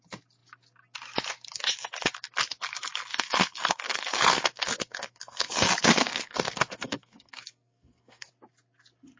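Foil wrapper of a Topps baseball-card jumbo pack being torn open and crinkled by hand: a dense crackling rustle that starts about half a second in and lasts about six seconds.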